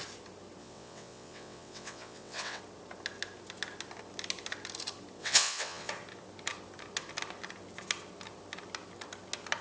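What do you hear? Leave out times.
Irregular small clicks, taps and rattles of screws, a small screwdriver and hard plastic as a small fan motor is fitted and screwed back onto a car climate control unit's plastic housing.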